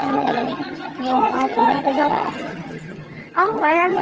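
Spectators' overlapping voices, several people talking and calling out at once, with one louder, high-pitched call near the end.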